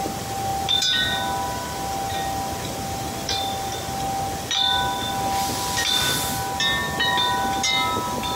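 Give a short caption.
Metal tube wind chimes stirred by the breeze: faint, scattered strikes at irregular intervals, each leaving a long ringing tone that overlaps the next.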